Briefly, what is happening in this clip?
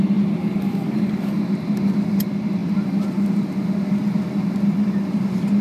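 Cabin noise inside a Boeing 757-200 taxiing: a steady hum of the idling engines and the air system, heard from a seat over the wing.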